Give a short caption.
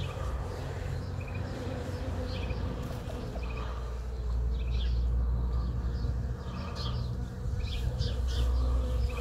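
Bees buzzing steadily around apple blossom, with short high chirps scattered throughout.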